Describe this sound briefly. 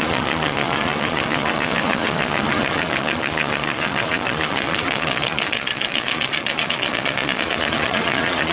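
Small narrow-gauge internal-combustion locomotive engine running steadily as the locomotive moves along the track, with a rapid, even beat of firing strokes.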